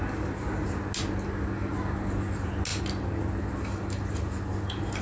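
Two sharp clicks nearly two seconds apart as stiff cut-out pieces of a flat-pack kit are handled and fitted together, over a faint steady low hum.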